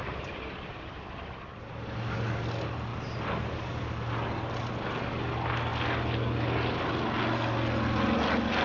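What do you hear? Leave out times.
Twin-engine B-25 Mitchell bombers flying low passes, their two Wright R-2600 radial engines droning. The first aircraft's engine note drops in pitch and fades as it flies away.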